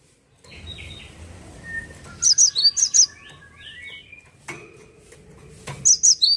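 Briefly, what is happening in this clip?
Cinereous tit singing.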